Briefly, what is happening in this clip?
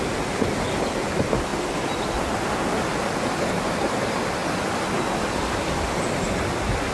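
Glacier-fed mountain stream rushing steadily.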